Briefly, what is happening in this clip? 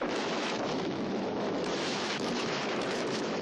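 Film battle sound of explosions: a loud, continuous din of blasts and rumbling.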